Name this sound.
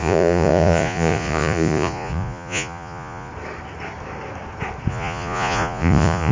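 dog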